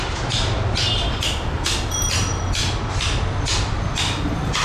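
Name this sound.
butcher's knife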